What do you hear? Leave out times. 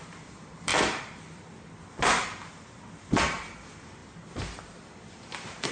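Rubber-soled Nike Air Force 1 sneakers stomping repeatedly on a stuffed plush dinosaur on a wooden floor.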